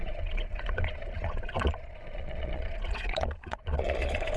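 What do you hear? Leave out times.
Water rushing and gurgling over a GoPro camera housing pulled along just under the surface, with a steady hum and scattered sharp clicks and knocks.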